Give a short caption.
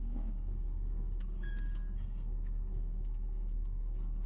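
Steady low rumble of a car's interior with the engine running.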